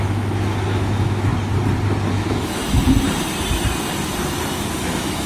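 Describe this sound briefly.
Room noise.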